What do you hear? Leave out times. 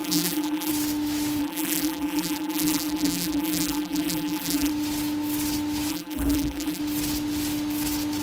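A steady, unchanging single-pitch hum runs throughout. Over it, a small paint roller crackles and swishes back and forth as it lays wet grey primer onto a boat's cabin roof.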